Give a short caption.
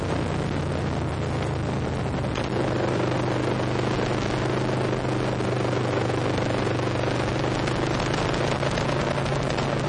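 Motorcycle engine running at a steady cruise under load, heard from the rider's own bike, with wind rushing over the microphone.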